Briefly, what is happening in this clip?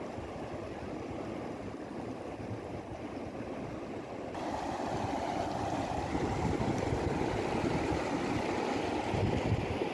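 A mountain stream running over stones into a lake: a steady rushing of water.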